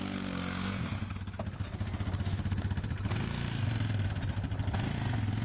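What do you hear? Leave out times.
Yamaha Rhino side-by-side's engine revving hard over and over.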